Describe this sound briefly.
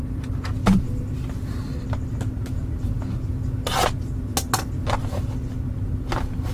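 A cardboard trading-card box being handled and torn open.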